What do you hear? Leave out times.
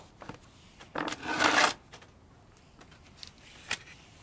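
Hands scooping and pouring coarse granular potting mix into a plastic orchid pot, the grains crunching and rustling in a few short bursts.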